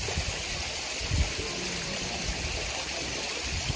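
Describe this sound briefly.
Mountain spring water running steadily, a constant rushing hiss.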